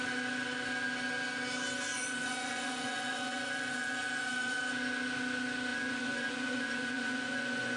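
CNC router spindle running at a steady pitch as its end mill cuts into a block of wood, carving a relief figure, with a hiss of cutting under the whine. A little more low rumble comes in about five seconds in.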